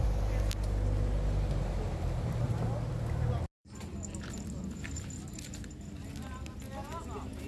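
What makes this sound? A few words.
boat engine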